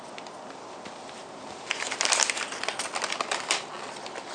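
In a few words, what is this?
packing paper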